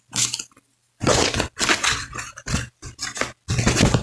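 Close rustling and crinkling of paper booklets and a fabric backpack being handled and packed, in irregular bursts. The loudest burst comes about three and a half seconds in.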